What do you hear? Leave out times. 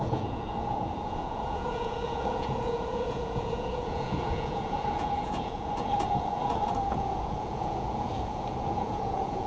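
Cabin noise of a moving electric commuter train, heard from inside the car: a steady running rumble with a humming tone throughout. A few knocks from the wheels and car body come through it.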